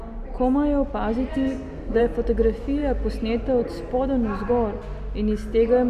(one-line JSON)
{"title": "Secret listening to Eurydice, Celje, Slovenia - Public reading 7 in Likovni salon Celje", "date": "2012-12-20 19:20:00", "description": "time fragment from 46m13s till 51m15s of one hour performance Secret listening to Eurydice 7 and Public reading, on the occasion of exhibition opening of artist Andreja Džakušič", "latitude": "46.23", "longitude": "15.26", "altitude": "241", "timezone": "Europe/Ljubljana"}